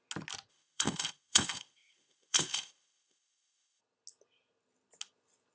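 Computer keyboard keystrokes: four quick clusters of key presses in the first three seconds, then a few faint single taps.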